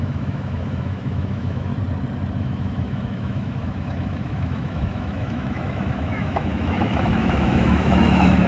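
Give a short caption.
Road traffic.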